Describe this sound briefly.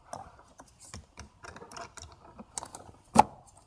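Scattered clicks and light rattles of hose clamp pliers working a spring clamp onto a plastic engine intake hose.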